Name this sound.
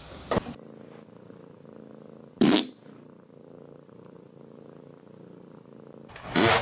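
cat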